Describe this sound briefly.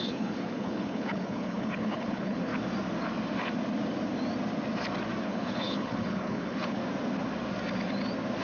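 A JCB backhoe loader's diesel engine running steadily under load as the backhoe arm digs and lifts soil, with scattered clanks from the bucket and linkage.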